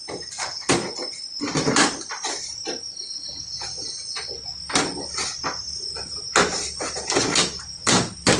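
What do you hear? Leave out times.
Plastic side fairing panels of a Kawasaki Ninja 250 FI being handled and pressed into place on the bike.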